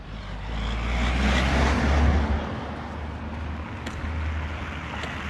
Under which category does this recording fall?
Soundscapes > Urban